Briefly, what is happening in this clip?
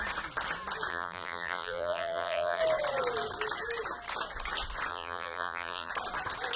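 A small audience applauding steadily, with scattered whoops and calls rising and falling over the clapping.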